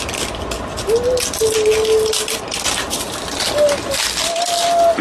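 Small plastic toy-accessory wrappers being crinkled and torn open by hand, a quick irregular run of sharp crackles and clicks.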